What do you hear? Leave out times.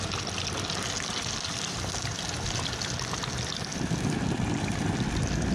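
White perch deep-frying in hot grease.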